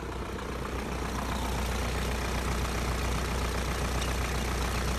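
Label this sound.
diesel engine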